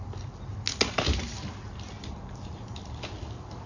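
Hand pruning shears cutting through the rot-damaged stem of a dragon fruit cactus: a couple of sharp cracks about a second in, then quieter handling noise.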